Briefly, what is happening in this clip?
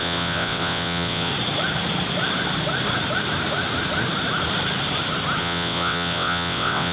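Evening chorus of crickets and other insects: steady high-pitched trills with pulsing chirps over them, and a run of short, quickly repeated calls lower down, typical of frogs.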